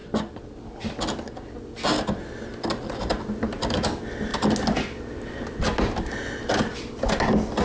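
A small flat metal tool scraping and pressing wire repair mesh into the corner of a plastic car bumper, with the bumper being handled: a run of irregular scrapes and clicks.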